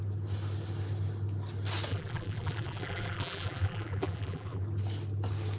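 Baking parchment lining a loaf tin crinkling twice, about two and three and a half seconds in, as hands press into it. A steady low hum runs underneath.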